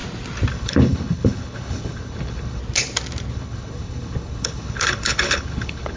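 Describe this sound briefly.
Scattered sharp clicks and snips of a hand wire stripper and pliers working insulated 14 AWG copper wire.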